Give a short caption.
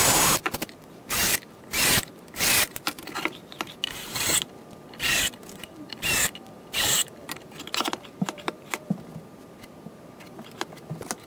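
Cordless drill-driver driving screws in many short bursts, each starting and stopping abruptly.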